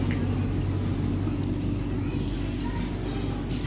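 Steady low hum with faint voices in the background.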